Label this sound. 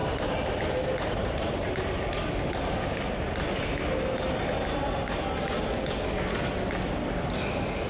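table tennis ball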